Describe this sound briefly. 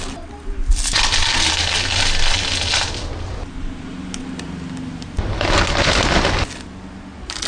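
Plastic potato chip bags being handled, crinkling and rustling throughout.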